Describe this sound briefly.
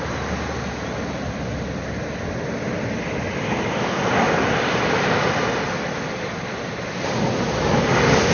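Ocean surf breaking and washing up a sandy beach.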